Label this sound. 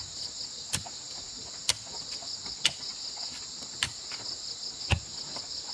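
spade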